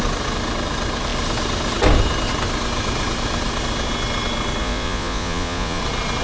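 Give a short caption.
Diesel engine of a Hino 500 truck idling.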